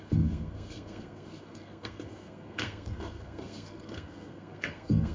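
Wooden rolling pin on a wooden board as dough is rolled out and turned. There are three soft knocks, about two and a half seconds apart, each followed by a brief low rumble. The first and last are the loudest.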